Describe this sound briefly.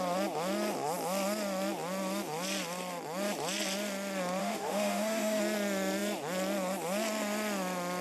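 Husqvarna 542RBS 42 cc two-stroke backpack brush cutter with 2.4 mm square nylon line, cutting tall grass. Its engine pitch keeps rising and falling as the load on the line changes.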